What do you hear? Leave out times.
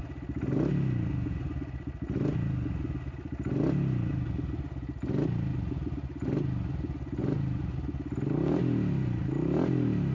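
2015 Honda Grom's single-cylinder four-stroke engine, heard through an aftermarket slip-on muffler. It idles steadily for about half the time.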